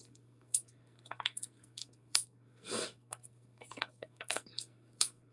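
Small foam adhesive dots (Stampin' Dimensionals) being peeled off their backing sheet and pressed onto cardstock: scattered light clicks and crackles, with one longer peeling rustle about two and a half seconds in.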